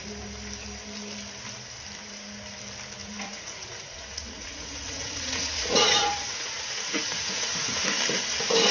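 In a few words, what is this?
frying food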